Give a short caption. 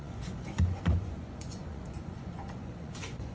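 A metal knife and fork clicking and knocking against a cutting board and a ceramic plate as sliced chicken is lifted across.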